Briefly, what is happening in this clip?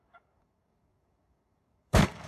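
Three short turkey clucks.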